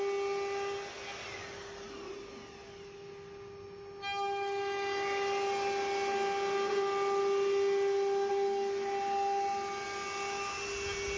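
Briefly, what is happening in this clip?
CNC wood router running, its spindle giving a steady high whine while the cutter routes grooves into a board.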